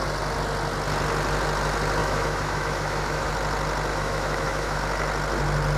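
Car engine idling steadily while running with no oil in it, some 35 minutes into oil starvation. About five and a half seconds in, a low hum in the idle grows louder.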